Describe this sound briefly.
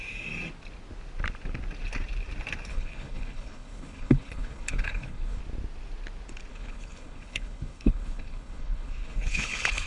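Sea water lapping and sloshing against the side of an inflatable boat.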